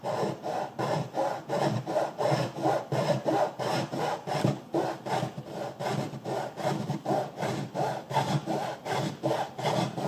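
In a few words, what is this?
hand saw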